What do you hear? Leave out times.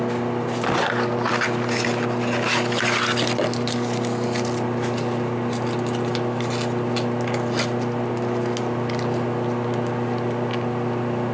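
A steady electrical hum from a kitchen appliance, with scattered knocks, taps and rustles of items handled on a stone countertop, including a cardboard cream cheese box being opened and emptied.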